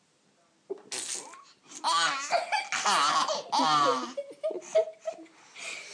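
Baby laughing in several bursts of giggles with breathy gasps between them, starting about half a second in after a brief silence.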